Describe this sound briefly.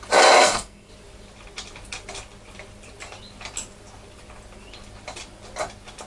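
Two cats eating from a shared bowl of food: faint scattered clicks of chewing and licking.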